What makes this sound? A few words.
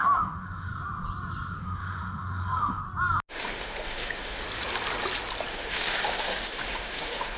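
crow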